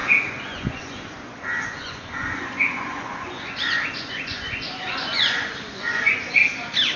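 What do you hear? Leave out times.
Many short bird calls, one after another, some falling in pitch, over a faint steady hum.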